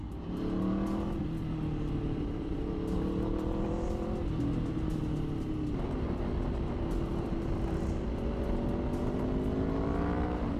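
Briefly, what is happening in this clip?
Aprilia RSV4 1100 Factory's V4 engine through an SC Project SC1-R exhaust, heard from the rider's seat: the exhaust note falls in pitch as the bike decelerates and downshifts.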